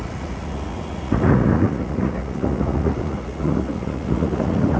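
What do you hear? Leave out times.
Rolling thunder.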